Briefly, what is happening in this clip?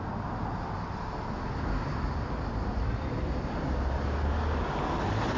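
Street traffic.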